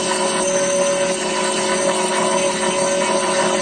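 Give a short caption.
Belt sander running steadily with a wooden hatchet handle held against the belt.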